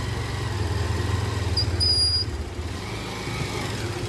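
Motorcycle engine running at low speed as the bike is taken slowly up a slope, with a brief high squeak about two seconds in.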